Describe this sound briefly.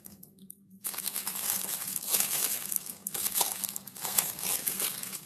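Clear plastic wrapping around a fur slipper crinkling as it is handled.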